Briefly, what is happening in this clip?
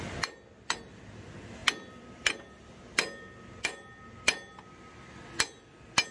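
A hammer striking the steel spring shackle and bracket of a truck's leaf-spring axle.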